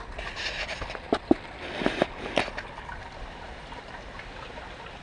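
Water trickling and splashing from a submersible pump's discharge in a swimming pool, its flow reduced with the pump slowed to about 40 Hz on a variable speed drive. A few sharp knocks between about one and three seconds in.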